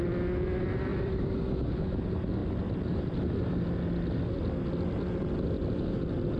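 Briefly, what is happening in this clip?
Motorcycle engine running under load, its pitch rising and falling several times as the throttle is opened and closed, with wind rushing over the microphone.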